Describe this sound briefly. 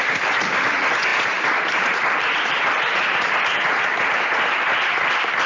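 Applause from many hands clapping.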